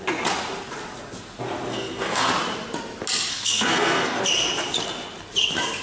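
Badminton rally: sharp racket strikes on the shuttlecock roughly once a second, with players' shoes squeaking on the sports-hall floor, echoing in the large hall.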